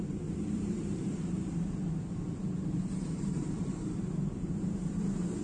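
A steady, fairly loud low rumble, like a motor running.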